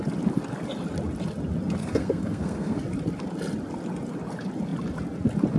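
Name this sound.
wind noise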